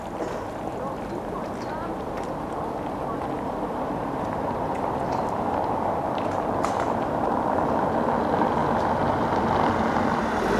Berlin: Vermessungspunkt Maybachufer / Bürknerstraße - Klangvermessung Kreuzkölln ::: 27.10.2012 ::: 03:49